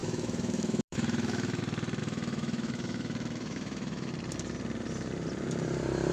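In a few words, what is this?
engine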